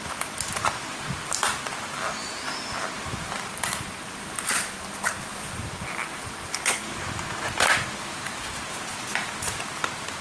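Small cardboard product box being handled and opened by hand: scattered sharp clicks and scrapes of cardboard with soft rustling in between, the loudest snap about seven and a half seconds in.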